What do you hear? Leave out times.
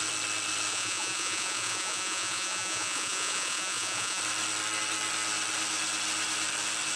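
Harbor Freight angle grinder with a cutoff wheel cutting through 3/16-inch steel.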